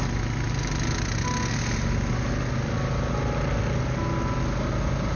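Off-road vehicle engine running steadily under way, heard close up from the vehicle carrying the camera.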